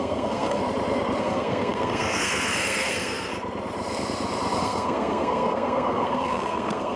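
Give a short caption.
Yamaha XT1200Z Super Tenere's parallel-twin engine running at low revs, heard through a mic inside the rider's helmet.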